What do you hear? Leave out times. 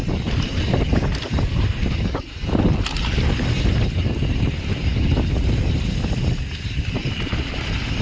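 Mountain bike ride noise on a POV camera: wind buffeting the microphone, with the crunch of tyres on a dry dirt trail and rattles and knocks from the bike over bumps.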